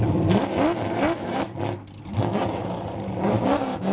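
Car engine revving in a series of short rising pulses.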